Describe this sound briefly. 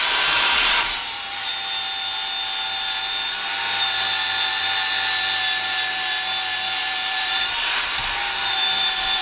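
Makita angle grinder running and grinding down the broken metal shaft of a Hobart industrial mixer, to prepare it for welding. The grinder's steady whine shifts in pitch and dips several times as the disc works the metal.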